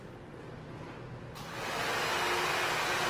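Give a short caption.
Handheld hair dryer blowing with a steady rushing hiss.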